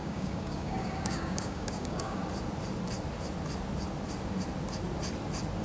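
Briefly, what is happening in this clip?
Paintbrush working oil paint on canvas.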